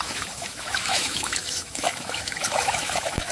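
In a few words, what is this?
water splashing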